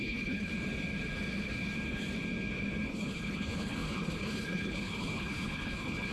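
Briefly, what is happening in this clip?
Jet engines running steadily: a constant high-pitched whine over a low rumble.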